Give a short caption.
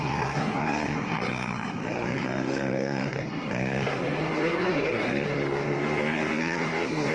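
Several motocross dirt bike engines revving up and down together, pitch rising and falling over and over as the riders work the throttle around the track.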